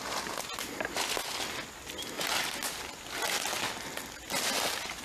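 Footsteps crunching through dry leaf litter on a forest floor, mixed with a person's heavy breathing, in uneven swells about once a second. A sharp click about a second in is the loudest sound.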